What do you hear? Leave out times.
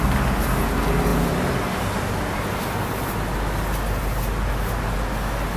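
Steady outdoor road traffic noise with a heavy low rumble.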